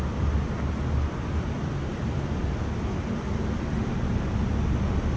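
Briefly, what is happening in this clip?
Steady rush of a shallow river riffle running over rocks, with wind rumbling on the microphone.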